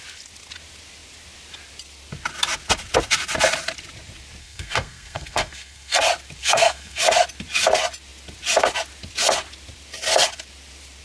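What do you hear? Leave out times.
Kitchen knife chopping fruit on a wooden cutting board.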